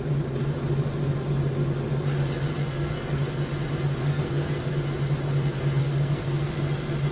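Lionel GE U-33C O-scale locomotive running on a test stand: its two motors and gears give a steady hum and whir, with a rub from the front where the shell is creeping backwards onto the mechanism. The sound cuts off suddenly near the end as the power is shut off.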